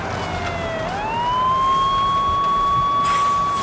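Police car siren wailing. Its falling tone sweeps sharply up about a second in, holds high and steady, then starts to fall again near the end, over a car's low rumble.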